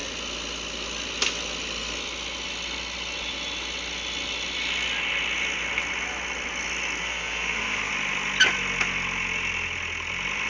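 Diesel engine of a JCB backhoe loader running steadily under load while it pushes a truck stuck in mud. There is a sharp knock about one and a half seconds in and a louder crack about two-thirds of the way through, and the low engine note shifts near the end.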